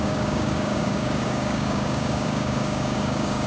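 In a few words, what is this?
engine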